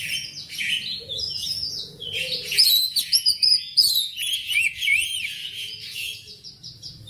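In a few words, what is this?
magpie-robin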